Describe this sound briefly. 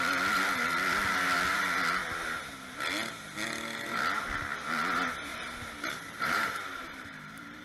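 Dirt bike engine heard from the rider's helmet camera, revving up hard under throttle and falling off between, rising and dropping in pitch through the gears over and over, with three long loud pulls and quieter dips between them.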